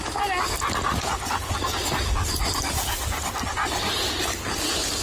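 A German Shepherd-type dog panting hard, in quick repeated breaths. At the very start there is a brief high whine that falls in pitch, the loudest moment.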